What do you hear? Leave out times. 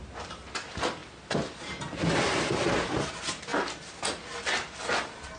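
A door being worked open and shut: a string of knocks and latch rattles.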